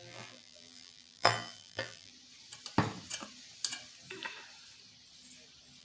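Hand mixing wheat flour in a stainless steel bowl: a soft rustle of flour, with several light clicks and clinks against the bowl, the loudest about a second in.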